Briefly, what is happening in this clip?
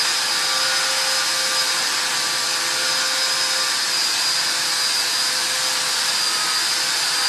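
Hand-held angle grinder grinding steel, a steady high whine over harsh grinding noise.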